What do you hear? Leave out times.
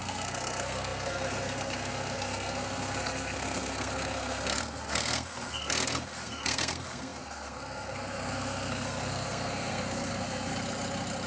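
1949 Farmall M's four-cylinder engine running steadily with a little throttle, in neutral.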